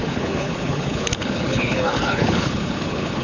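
Brief talking between people over a steady rumble of street noise, with a sharp click about a second in.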